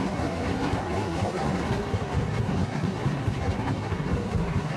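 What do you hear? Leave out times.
Engine of a restored St. Louis Southwestern M19 railroad speeder running as the car rolls along the rails and slows, heard from inside its cab.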